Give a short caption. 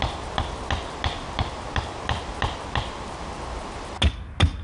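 Hatchet chopping wood against a stump used as a chopping block.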